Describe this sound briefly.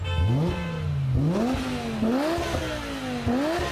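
BMW E60 M5's 5.0-litre S85 V10 through an Eisenmann exhaust, revved while standing still. It goes from idle into a series of quick rev blips, each rising and falling in pitch.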